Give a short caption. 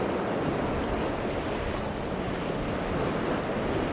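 Wind buffeting the microphone over shallow water lapping, a steady rushing noise.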